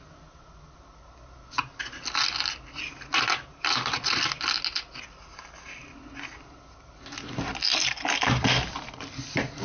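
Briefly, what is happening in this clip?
Small metal tools and parts being handled and set down on a work surface.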